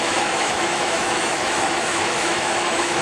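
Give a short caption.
Kase Equipment nine-colour dry offset cup and pail printing machine running, a loud, even mechanical noise with a steady hum through it.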